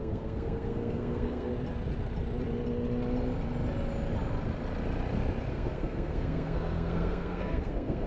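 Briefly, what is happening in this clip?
Motorcycle engine running under way, with heavy wind rush on the bike-mounted microphone. The engine note climbs and changes pitch a few times as the throttle and gears change.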